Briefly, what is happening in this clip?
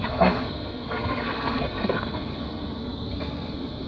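Steady faint rush of river water, with a few soft sloshes and splashes from a man moving chest-deep in the water.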